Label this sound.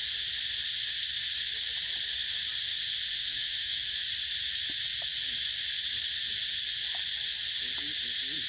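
insects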